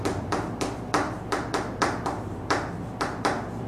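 Chalk tapping on a chalkboard as characters are written stroke by stroke: a quick, fairly even series of sharp taps, about four a second.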